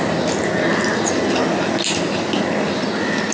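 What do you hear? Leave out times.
Close-up wet eating sounds: chewing with scattered lip smacks and mouth clicks, and fingers squishing rice and curry on a stainless steel plate, over a steady low hiss.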